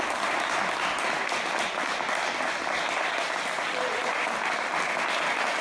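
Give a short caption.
Audience applauding, a dense and steady clapping that runs without a break.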